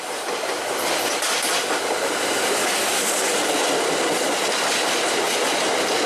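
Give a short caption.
Steel wheels of a commuter train rolling steadily on the rails as the coaches pass directly underneath, with a clickety-clack of wheels over rail joints.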